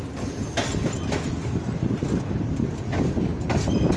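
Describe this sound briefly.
Passenger train coaches rolling along a station platform: a steady rumble from the wheels and running gear, with irregular clicks and clunks as the wheels cross rail joints and faint wheel squeal.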